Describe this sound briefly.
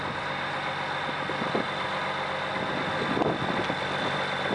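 Cummins M11 10.8-litre six-cylinder turbo diesel of a 1997 New Holland 9482 Versatile 4WD tractor running steadily at idle.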